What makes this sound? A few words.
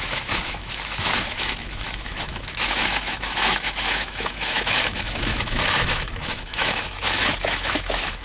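plastic packaging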